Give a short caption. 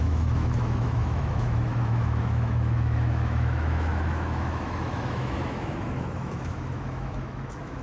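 A motor vehicle passing on a city street.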